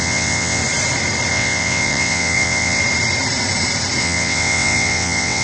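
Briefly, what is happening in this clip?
Three-layer laminating air bubble film machine running in production.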